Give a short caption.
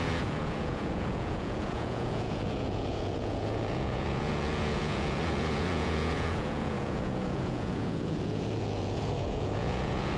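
Open 500 outlaw kart engine racing around a dirt oval.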